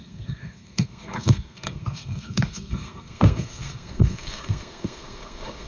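A handful of irregular soft thumps and knocks over light rustling, the sharpest thump a little past the middle.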